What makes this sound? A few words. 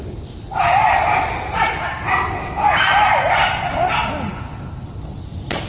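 dog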